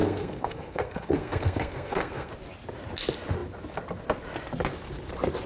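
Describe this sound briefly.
GMC Acadia's rear bumper cover being pried and pulled free of its retaining clips: an irregular string of sharp snaps and knocks.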